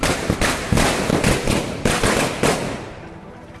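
Ground firecracker going off in a rapid, irregular run of loud crackling bangs for nearly three seconds as it sprays sparks, then dying away.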